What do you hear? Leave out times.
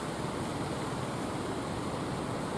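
Steady rushing of ocean surf breaking along the shore.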